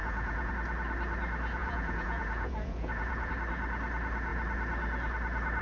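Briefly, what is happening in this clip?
TTC subway car's telemetry data signal leaking onto the passenger PA speakers: a steady stream of harsh data tones with a low hum beneath.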